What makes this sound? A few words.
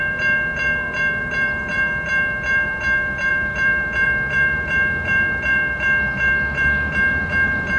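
level crossing bell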